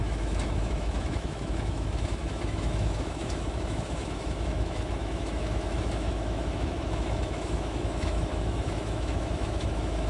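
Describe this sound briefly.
An engine running steadily.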